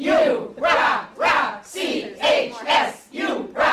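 A group of women chanting a school cheer in unison, "C-H-S, U, rah rah", with about two shouted syllables a second.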